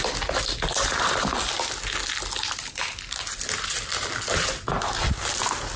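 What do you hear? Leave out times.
A few short rustling pours of small beads and sprinkles into a bowl.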